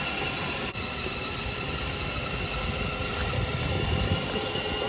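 Children's battery-powered ride-on 4x4 toy truck driving: a steady whine from its electric motors and gearboxes over a low rumble of the wheels.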